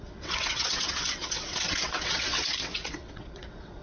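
Parchment paper crinkling and rustling as a tray lined with it is handled and lifted: a rapid run of small crackles lasting about two and a half seconds, stopping about three seconds in.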